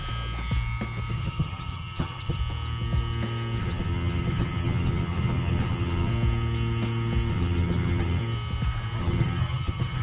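CNC Q6 rotary tattoo pen running at about 9 volts with a three-round liner cartridge, giving a steady electric hum. Its higher tones waver a few times near the end.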